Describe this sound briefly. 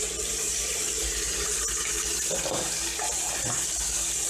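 Ribs frying in oil in an open pressure cooker: a steady sizzle.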